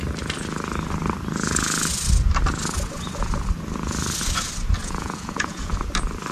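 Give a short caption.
Tabby-and-white domestic cat purring steadily at close range while being stroked.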